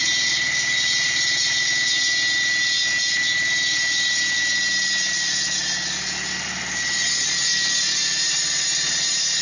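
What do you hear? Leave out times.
Walk-behind concrete cutting saw running at full speed with its blade cutting into a concrete floor: a loud, steady engine drone under a high hissing grind and a steady high whine from the blade.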